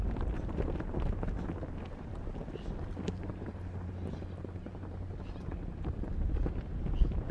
Flags Near Wharf, Goolwa, South Australia - Flags Near Wharf
While at Middleton for a few days, Kerry & I stopped in at Goolwa. Since it was a bit too windy for recording anything quiet, I decided to try recording the blowing flags outside the Goolwa Information Centre.
Between vehicles driving into the car park, just to the right of the flags, and over the nearby Hindmarsh Island bridge, I managed to get some usable sound.
Recorded using a pair of Audio Technica 3032's on a Schneider disk directly into a Sound Devices 702 recorder.
Recorded at 10:30am on Monday 22 December 2008